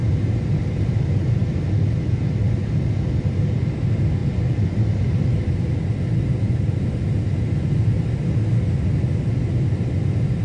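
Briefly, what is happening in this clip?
Steady in-flight cabin noise of a Boeing 747-8, heard from a window seat beside the wing: a deep, even rumble of GEnx-2B engine and airflow noise, with a faint steady whine above it.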